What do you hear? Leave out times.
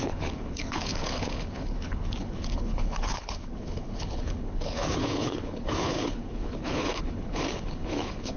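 Refrozen shaved ice being bitten and chewed, picked up close by a clip-on microphone: dense, steady crunching and crackling.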